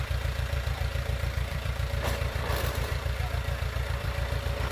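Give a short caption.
Small crawler bulldozer's diesel engine running steadily, with a fast, even beat.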